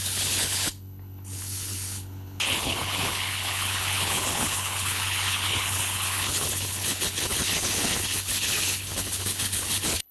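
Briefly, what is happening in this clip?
Compressed-air blow gun hissing into a cordless vacuum's sealed DC motor and impeller unit, blowing out dust and grit that may be jamming the seized impeller.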